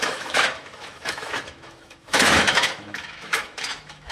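Stiga Play Off table hockey game clattering: plastic rods, players and puck clicking and knocking against the plastic board in quick irregular bursts. The loudest clatter comes about halfway through and lasts about half a second.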